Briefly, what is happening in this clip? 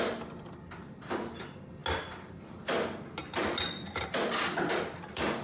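Pieces of a stainless steel moka pot and a metal spoon handled by a capuchin monkey: irregular clinks, taps and knocks of metal on metal.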